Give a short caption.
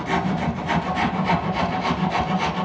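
Steel wood rasp worked by hand in quick back-and-forth strokes along the chamfered edge of a cambará table leg, shaping the taper before sanding. The scraping runs on steadily, with two short breaks.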